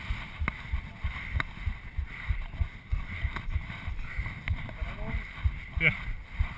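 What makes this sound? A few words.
wind noise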